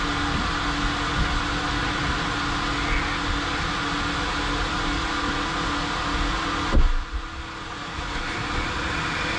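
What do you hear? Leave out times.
Self-service car wash vacuum running with a steady rush and a low hum as it vacuums a car's interior.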